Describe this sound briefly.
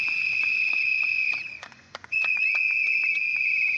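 A plastic whistle blown in long high-pitched blasts.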